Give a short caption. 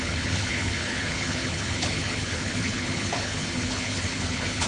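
Steady low drone of commercial kitchen equipment.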